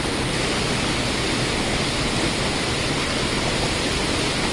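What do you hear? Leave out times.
Waterfall cascades rushing over rocks: a steady, unbroken rush of water that stays even throughout.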